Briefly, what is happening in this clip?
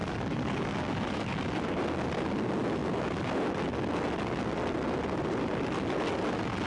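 Loud, steady rush of freefall wind buffeting the microphone of a skydiving camera.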